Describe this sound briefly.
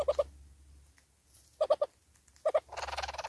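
Southern red-billed hornbills calling.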